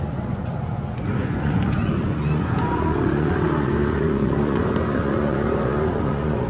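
An engine running steadily, growing louder a little over half a second in and holding.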